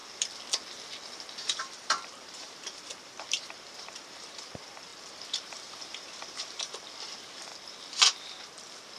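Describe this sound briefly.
Scattered light clicks and clinks of hands and food against steel eating plates, over a steady high hiss.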